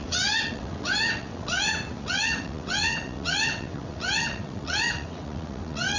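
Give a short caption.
Juvenile Australian magpie begging.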